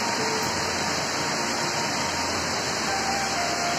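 Heavy tropical downpour: a steady, even hiss of rain, with water pouring in sheets off the edge of a corrugated metal roof.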